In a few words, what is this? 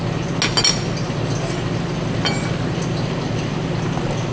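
welding arc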